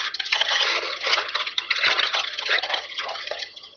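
Trading card pack wrapper being torn open and crinkled in the hands, a dense crackling with a sharp snap a little over one and a half seconds in, fading out near the end.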